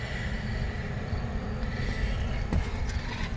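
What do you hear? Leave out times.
Hand tools working loose the rear axle nut of an adult tricycle: scattered metal clicks and knocks of a wrench on the nut and frame, over a steady low rumble.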